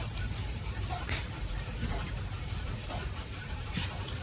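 A single sharp snip of small side cutters biting through thin sheet metal from inside a nixie tube, about a second in, with a fainter click near the end.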